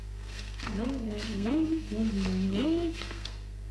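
A woman humming softly to herself, a few rising and falling notes lasting about two seconds, starting about a second in, over a steady low background hum.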